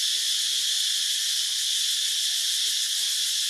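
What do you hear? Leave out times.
A steady, high-pitched drone of an insect chorus.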